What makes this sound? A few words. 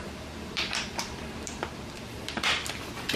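air ratchet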